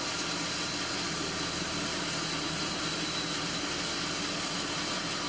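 Cook's sawmill engine running steadily at a constant pitch.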